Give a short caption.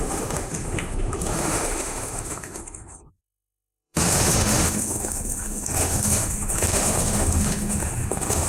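Storm noise.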